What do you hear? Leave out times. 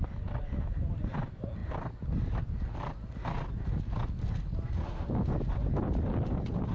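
A ridden horse's hoofbeats in a steady run on sand footing, with wind rumbling on a helmet-mounted microphone.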